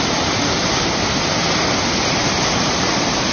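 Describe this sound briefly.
Koel river in flood rushing over rock shelves at a waterfall: a steady, loud rushing roar of fast, churning water.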